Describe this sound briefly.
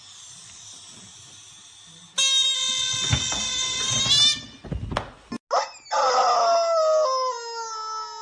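Domestic cat meowing in a series of drawn-out calls that bend up and down in pitch, after a loud, steady, high squeal. Later comes a long spell of quick, crisp clicks.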